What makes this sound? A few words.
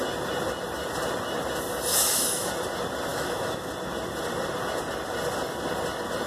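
locomotive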